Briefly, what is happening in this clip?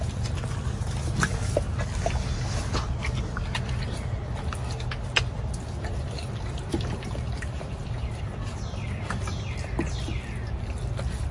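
Pit bull chewing and tearing at a whole raw chicken: wet, sloppy chewing broken by scattered sharp crunches.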